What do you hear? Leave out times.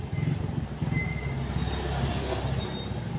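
Steady low rumble of a motor vehicle's engine running, with a few brief faint high tones over it.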